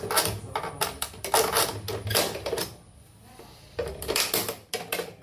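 Screwdriver working on the screws and metal parts of a portable embroidery machine's head: bursts of metallic clicking and scraping, with a short lull about halfway through.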